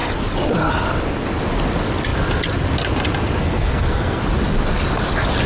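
Fishing reel being wound and clicking as a hooked salmon is reeled in, with scattered sharp ticks over a steady low rumble.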